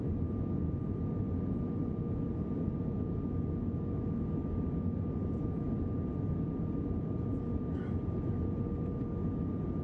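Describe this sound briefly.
Cabin noise inside an Airbus A320 on approach: a steady rush of engine and airflow noise with two constant whining tones, one low and one higher, over the top.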